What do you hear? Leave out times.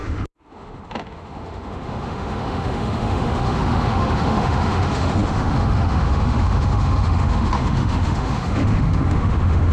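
Boat outboard motor running steadily with the boat under way, a low drone.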